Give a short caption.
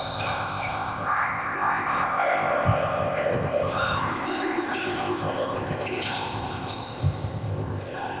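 Basketball game in a gym: the ball bouncing on the court amid players and coaches calling out, echoing in the hall.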